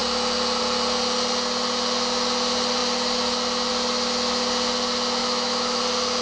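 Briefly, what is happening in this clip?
Virutex FR156N trimmer motor running at full power, held at a steady pitch after spinning up, driven by its repaired triac speed-control board: the sign that the board now works.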